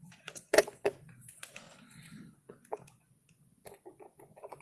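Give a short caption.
Scattered faint clicks, knocks and rustles of hands handling a small circuit board, test wires and a crocodile-clip lead.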